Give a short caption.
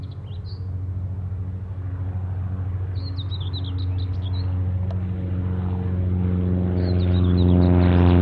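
Single-engine Piper PA-28 light aircraft taking off.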